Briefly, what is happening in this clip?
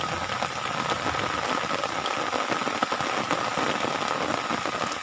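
Steady rain falling on wet ground, puddles and leaves, an even hiss with no break, and a steady high-pitched tone running through it.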